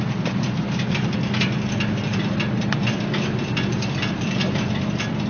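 A vehicle engine running steadily at idle: an even low hum.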